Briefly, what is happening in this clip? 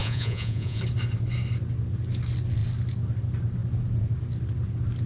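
Hands turning and rubbing a photomultiplier tube wrapped in black vinyl electrical tape, giving soft, scattered rubbing and scuffing noises.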